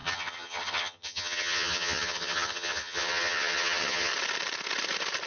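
A plastic MRE drink pouch is shaken hard by hand to mix shake powder with water. It crinkles and rattles rapidly and steadily, starting in earnest about a second in, after some brief handling.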